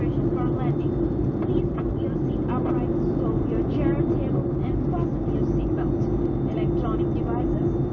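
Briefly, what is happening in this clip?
Cabin noise inside a Boeing 737-800 on approach: a steady drone of engines and rushing air with a low hum.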